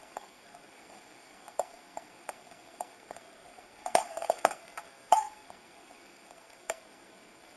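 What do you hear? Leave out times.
Sodium metal reacting with hot water in a glass jar: a run of sharp pops and cracks, about a dozen in all, irregularly spaced.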